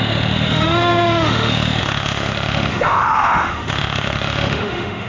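Tractor engine running steadily with a low, even pulse. About a second in there is a short call that glides up and down, and around three seconds in a brighter warbling sound.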